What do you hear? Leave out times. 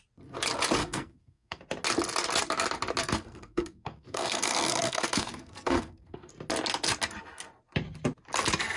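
Thin clear plastic blister packaging crinkling and crackling as figurines are worked out of their moulded tray.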